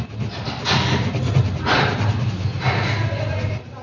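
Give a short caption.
Colored pencil scratching back and forth on paper as an area is shaded in, in faint uneven strokes.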